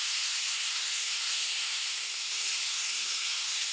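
Die grinder with a small abrasive disc grinding down fresh welds on a steel front shock mount: a steady, loud hissing whine that starts abruptly, its pitch dipping slightly a few times as the disc bites into the metal.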